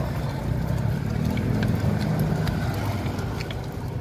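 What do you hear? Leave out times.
A pestle grinds and scrapes peanut sauce in circles around a wide, flat stone mortar (cobek), a gritty scraping with many small clicks. Under it runs a steady low rumble of street traffic.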